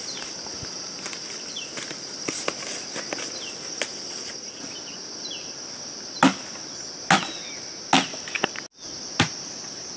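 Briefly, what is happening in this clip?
Dry sticks cracking sharply as they are snapped and pulled from a brush pile for firewood.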